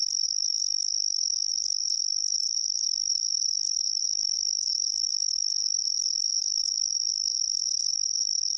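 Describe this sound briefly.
Continuous high-pitched insect chorus: a steady, unbroken shrill trill that does not change in pitch or level.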